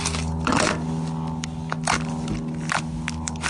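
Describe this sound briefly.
Hands stretching, squeezing and pressing a thick slime mixed with sequins, making sticky pops and crackles.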